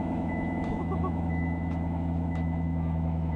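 Chevrolet Corvette Stingray C7's 6.2-litre V8 idling steadily just after starting, through a new aftermarket muffler, heard from inside the cabin. A faint high steady tone sits above it.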